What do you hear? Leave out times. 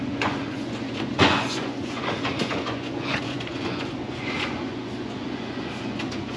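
Rolling steel scaffold being pushed along on its casters: a steady rumble with sharp metal clanks and knocks.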